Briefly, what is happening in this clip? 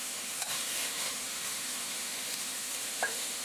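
Beef cubes sizzling steadily in hot oil in an enamelled Dutch oven, with a few light clinks of a metal slotted spoon against the pot and plate as the browned meat is lifted out.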